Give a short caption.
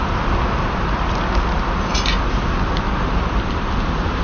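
Steady low rumble of city traffic.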